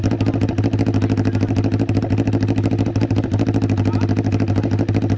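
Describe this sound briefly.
Kawasaki Ninja 400 motorcycle engine idling steadily through an aftermarket SC-Project slip-on exhaust.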